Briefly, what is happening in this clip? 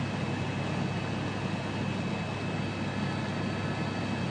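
Helicopter cabin noise in flight: a steady low drone of rotor and engine with several thin, steady high whines on top.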